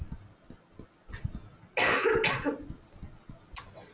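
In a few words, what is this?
cough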